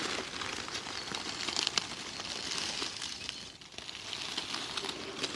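Dry leaf litter and dead wood rustling and crackling as a rotten log is lifted and turned over by hand, with many small snaps and crunches.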